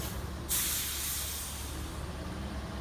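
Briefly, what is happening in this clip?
Bus diesel engine running with a low steady rumble, and air brakes hissing.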